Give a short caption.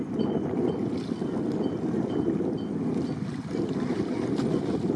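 Wind buffeting the microphone.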